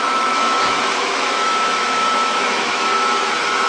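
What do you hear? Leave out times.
Robot vacuum cleaner running, a steady whir with a constant high whine and an occasional faint tap.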